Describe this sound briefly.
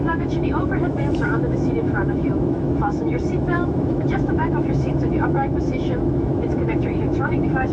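Steady cabin drone of a Boeing 737-900 in cruise or descent, heard from inside the cabin: its CFM56-7B turbofans and the airflow over the fuselage make an even roar with a low hum. Voices are heard over it.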